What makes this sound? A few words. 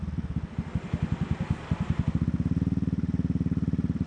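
scooter exhaust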